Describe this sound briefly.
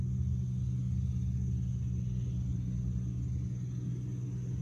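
Heavy diesel machinery, a whole-tree chipper being fed by a knuckleboom loader, running with a steady low drone.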